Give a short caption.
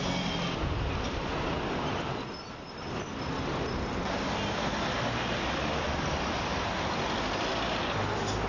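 Busy city street traffic: buses, cars and a lorry running past with a steady engine hum and tyre noise.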